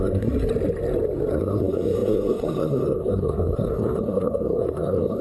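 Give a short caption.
Underwater sound picked up through a camera housing: a steady, muffled rush of water with the gurgle of scuba divers' exhaust bubbles.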